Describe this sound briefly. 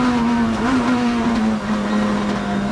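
Onboard sound of a Kia GTS race car's engine at full throttle, heard from inside the cabin.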